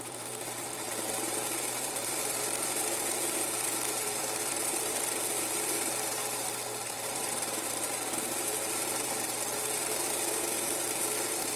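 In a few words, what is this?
sewing machine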